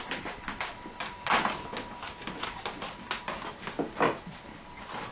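Domestic pig grunting twice, loudest about a second in, over a run of light clicks and knocks.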